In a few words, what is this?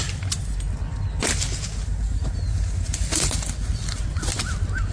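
knife chopping wood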